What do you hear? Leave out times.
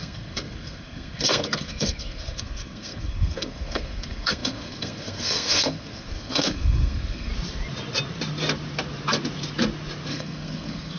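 Lightweight titanium camp stove being handled and put together.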